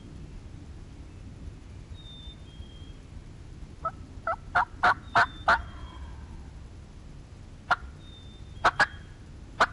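Turkey yelping, loud and close: a run of about six yelps evenly spaced, then after a pause a single note, a quick pair and a short run of three or four more.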